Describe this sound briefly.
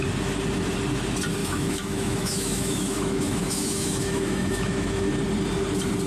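Automatic pine-panel drilling and dowel-inserting machine running.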